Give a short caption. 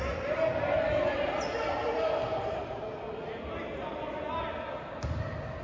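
Basketball dribbled on a hardwood gym floor, with repeated bounces echoing in a large gymnasium under a steady background of players' and spectators' voices.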